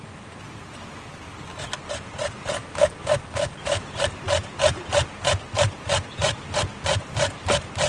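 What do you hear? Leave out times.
Onion being grated on a metal box grater into a ceramic bowl.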